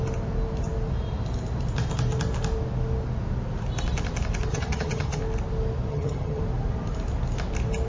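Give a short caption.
Computer keyboard keys clicking in about four short bursts of rapid keystrokes, over a steady low electrical hum.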